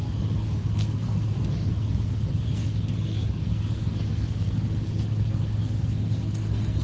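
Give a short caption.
A steady low mechanical hum, like a motor running without a break, with a few faint ticks over it.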